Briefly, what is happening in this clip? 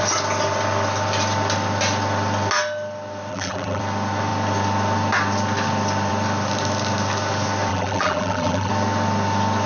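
Electric meat grinder running steadily, grinding blanched pork cheek through a fine 2 mm plate.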